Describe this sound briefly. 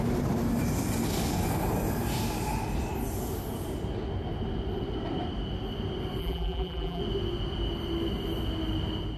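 BTS Skytrain electric train running, with rumble and wheel squeal and a motor whine rising in pitch.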